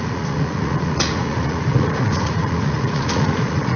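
Scissors snipping carefully at the plastic wrapping on a leather boot: a few faint clicks, the clearest a little over a second in, over a low steady room hum.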